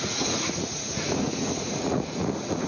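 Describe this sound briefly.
JR Freight M250 Super Rail Cargo, an electric multiple-unit container freight train, approaching and passing close by at speed. Its wheels clatter in a steady rhythm over the rail joints.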